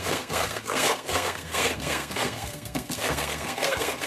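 Wooden rolling pin rolled back and forth over Oreo cookies in a plastic bag on a table, crushing them: repeated rubbing, crunching strokes about two to three a second.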